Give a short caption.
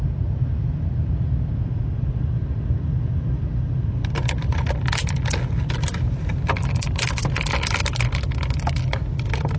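A cardboard box and a clear plastic blister tray being opened and handled by hand.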